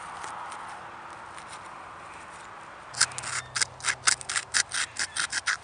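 Edge of a flint blade being ground down to build platforms for pressure-flaking: a steady rubbing scrape, then from about halfway a rapid run of short, sharp scraping strokes.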